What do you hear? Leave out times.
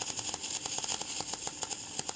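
MIG welding arc from an NBC-288 welder running aluminium wire, laying a continuous bead on aluminium plate: a steady, dense crackle and hiss throughout.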